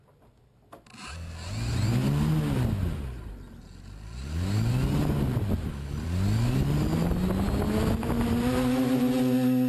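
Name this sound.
quadcopter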